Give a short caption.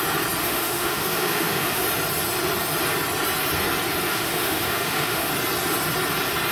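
Gas torch flame hissing loudly and steadily while it melts a tungsten-carbide hardfacing rod onto a red-hot steel block.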